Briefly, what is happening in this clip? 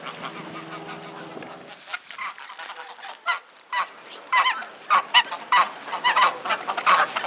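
Flock of greylag geese honking.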